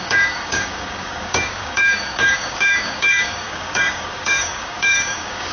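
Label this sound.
hammer on anvil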